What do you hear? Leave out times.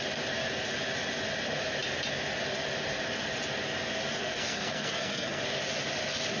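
Vegetables sizzling as they are stir-fried in a wok over a steadily running gas wok burner, with a steel ladle scraping the wok and tapping against it a few times.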